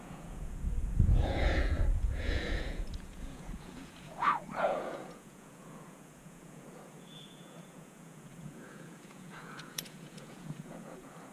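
A rock climber's hard breathing while moving on the rock: two long, heavy exhales about a second in, then two short, sharp breaths about four seconds in. A few faint clicks follow near the end.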